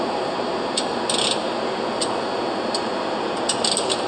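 Socket wrench ratchet clicking in a few short bursts while being worked on the pump's coupler bolts, over a steady background noise.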